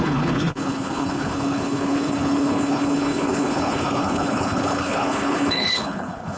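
eufy robot vacuum running on carpet: a steady whir with a low hum. A short high beep comes about five and a half seconds in, then the sound fades away with a falling whine.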